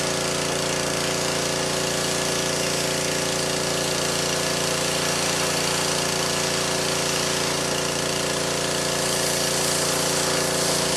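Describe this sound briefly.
Pressure washer running steadily: a motor and pump drone under the hiss of the water jet.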